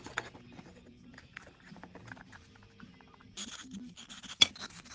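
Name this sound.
sanding stick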